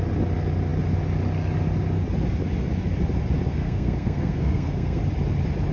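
Fox-body Mustang GT's 5.0 V8 running steadily at highway speed through a BBK off-road H-pipe and Magnaflow cat-back exhaust, a low, even drone heard from inside the car with road noise.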